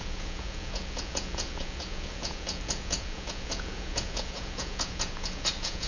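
Fan brush bristles tapping oil paint onto a stretched canvas in short, irregular taps, about three or four a second, laying in dark evergreen trees.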